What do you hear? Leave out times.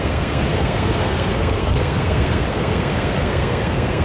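Loud, steady rushing noise, heaviest in the low end, the kind made by wind on the microphone or by nearby rushing water or heavy rain.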